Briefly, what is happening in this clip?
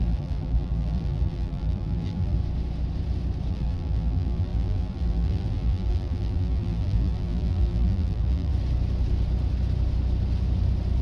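Semi-truck diesel engine and road noise, heard steadily from inside the cab while driving.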